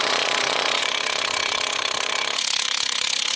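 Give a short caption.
Petrol-powered handheld post driver, its small engine running and hammering a stanchion pole down into sand.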